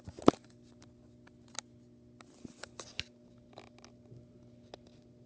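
Scattered light clicks and taps, the loudest about half a second in, over a steady low electrical hum.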